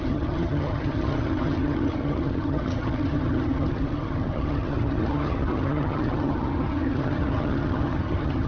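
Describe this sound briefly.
Steady riding noise of a bicycle on a paved path: a continuous hum and rumble from the tyres and frame.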